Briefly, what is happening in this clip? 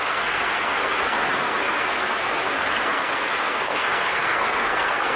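Freight train of tank wagons rolling past.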